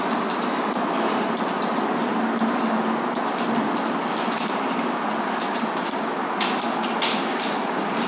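Computer mouse buttons clicking, single sharp clicks at irregular intervals, over a steady background hiss.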